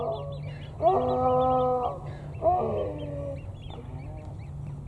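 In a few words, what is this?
animal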